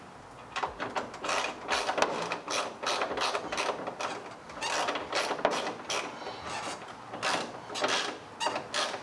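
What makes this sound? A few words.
ratchet wrench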